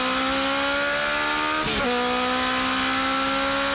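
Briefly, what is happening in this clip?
Legends race car's motorcycle-derived engine heard from inside the cockpit at full throttle, its pitch climbing and dropping sharply at three quick upshifts.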